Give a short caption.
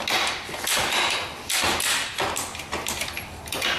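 Gear shift lever and gearbox of a 1983 Honda CR250 dirt bike worked by hand through its gears, engine not running: a series of irregular mechanical clicks and clunks.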